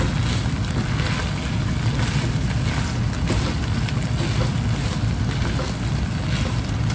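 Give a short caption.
Diced carne asada sizzling steadily in a large nonstick skillet, nearly done, with a silicone spatula stirring it now and then.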